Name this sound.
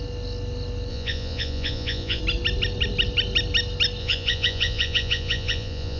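animal call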